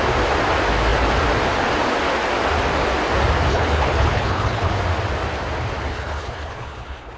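Steady rushing of water, fading out over the last three seconds.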